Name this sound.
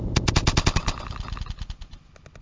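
shotgun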